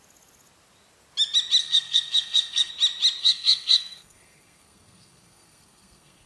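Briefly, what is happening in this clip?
Common kestrel calling.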